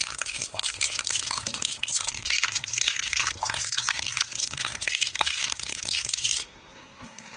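Rainwater pouring in a stream from the end of a downspout and splashing onto sandy ground and into a puddle, a dense crackling splash. About six and a half seconds in it cuts off suddenly, leaving quieter steady rain.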